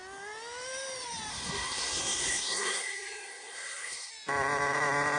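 Small nitro (glow-fuel) engine of an RC car running during break-in, its high-pitched note rising and falling with the throttle as the car runs up and down. About four and a half seconds in it turns suddenly louder and holds a steady pitch before dipping again.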